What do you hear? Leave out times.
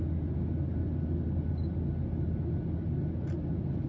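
Steady cabin noise of a Boeing 737-700 in the climb after take-off: the low, even roar of its CFM56-7B turbofan engines and airflow over the fuselage, with a faint steady whine above it.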